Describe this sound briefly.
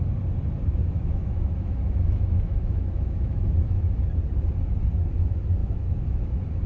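Steady low rumble of engine and tyre noise heard inside the cabin of a Nissan NV350 Premium van driving along a paved road.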